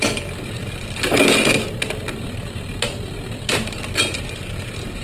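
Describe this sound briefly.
Bicycle chain running over the chainrings as the crank is turned by hand, with irregular sharp clicks and clanks as the front derailleur shifts the chain between the small and large rings.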